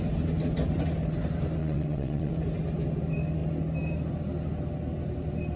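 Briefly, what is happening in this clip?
Articulated city bus heard from inside while under way: steady engine and drivetrain hum, with a higher tone that slowly rises and falls and faint, scattered high ticks or squeaks.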